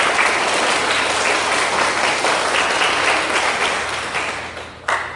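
Audience applauding, a dense patter of many hands that dies away about four seconds in. A single sharp knock sounds just as the clapping ends.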